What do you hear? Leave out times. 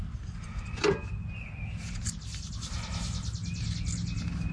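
Hand-tool work on a wire.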